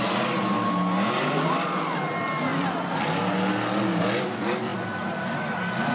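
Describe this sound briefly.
Monster truck's supercharged V8 revving hard, its pitch climbing and dropping again and again as the truck accelerates and backs off, over the steady noise of a large stadium crowd.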